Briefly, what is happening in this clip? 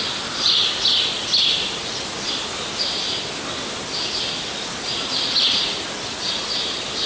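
Small birds chirping again and again, short high chirps coming in quick clusters over a faint steady hiss.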